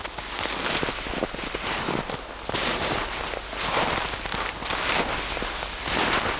Grabenstetten, Schwarze Lauter, Deutschland - Steps on snow
Deutschland, European Union